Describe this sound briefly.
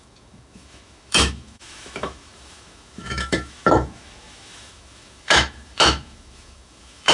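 A hammer striking a steel cold chisel set into a concrete block, giving sharp metallic clinks.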